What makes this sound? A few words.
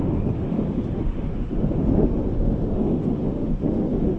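rumble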